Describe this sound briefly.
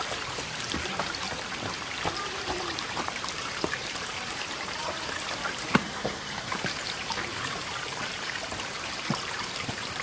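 Shallow spring-fed stream trickling steadily over mossy stones and small cascades.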